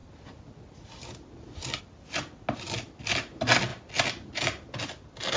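Metal putty knife scraping across vinyl tile as it presses and smooths grout into the joints, in quick short strokes, two or three a second. The strokes begin about one and a half seconds in.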